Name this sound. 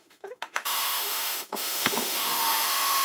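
cordless drill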